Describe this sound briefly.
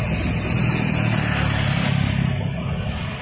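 Motor vehicles, motorcycles among them, passing close in three swells of engine noise, mixed with the rumble of a passenger train running off down the line.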